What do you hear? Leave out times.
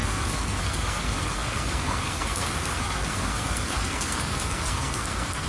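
Steady rain falling, with many scattered individual drops ticking close by.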